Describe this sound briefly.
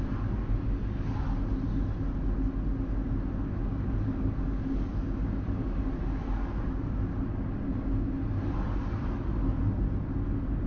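Car driving along a city street: steady engine and road rumble heard through a dashcam inside the car, with a few faint, brief sounds of passing traffic.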